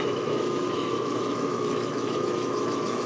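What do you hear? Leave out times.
Metal clicks and knocks as a piece of steel tubing is clamped in a drill press vise.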